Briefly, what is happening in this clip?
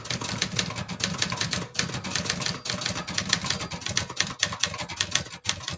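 Brother Charger 11 manual portable typewriter being typed on: fast runs of key strikes clacking against the platen, broken by a few short pauses.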